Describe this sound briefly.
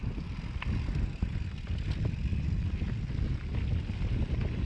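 Mountain bike descending a dirt trail at speed: wind buffeting the microphone over the rumble of tyres on dirt, with scattered clicks and rattles from the bike.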